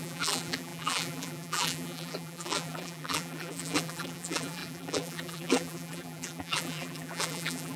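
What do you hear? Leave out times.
Close-miked chewing and biting of crunchy raw vegetables and green papaya salad.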